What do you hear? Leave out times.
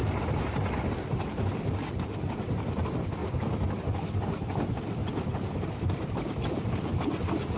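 Jaw crusher running and breaking rocks: a continuous heavy rumble packed with rapid cracks and knocks of stone being crushed.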